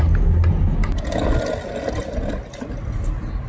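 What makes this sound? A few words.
basketball, toy car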